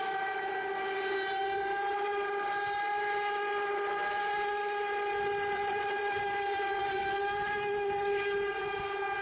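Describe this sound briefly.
Radio-controlled model boat motor running flat out, a loud, high whine that holds a steady pitch.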